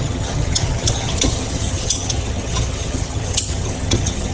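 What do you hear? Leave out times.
Ratchet wrench and spanner clicking and clinking against metal while the front shock absorber's top nut is worked loose.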